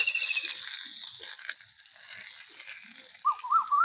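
Finely chopped pehta (kachri) sizzling and crackling in hot oil on a tawa, with small scraping clicks, loudest in the first second and then dying down. A trilling chirp sounds at the start, and a repeated warbling call begins near the end.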